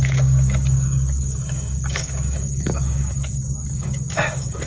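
Insects making a steady high-pitched buzz, with a low hum that fades over the first two seconds and a few scattered knocks.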